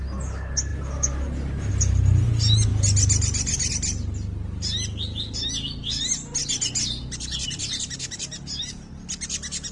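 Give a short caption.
Sogon (sogok ontong) bird singing: sharp high chirps and rapid, rattling trills in repeated bursts.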